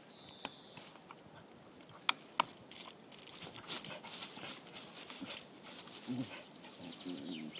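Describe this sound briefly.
A dog's claws scratching and scrabbling on tree bark as it rears against the trunk, a run of sharp irregular scrapes and clicks. A bird chirps briefly.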